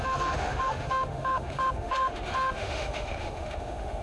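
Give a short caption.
Nokta Makro Simplex+ metal detector sounding a target.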